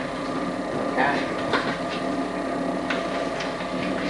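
Meeting-room tone: a steady hum with a few short rustles and clicks as papers are handled at a table, and one brief spoken 'yeah'.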